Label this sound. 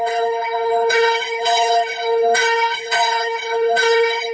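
church bell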